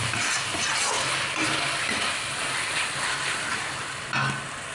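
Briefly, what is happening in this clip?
Metal spatula scraping and stirring a thick tomato-onion masala in an iron kadhai, in quick irregular scrapes and knocks over a light sizzle.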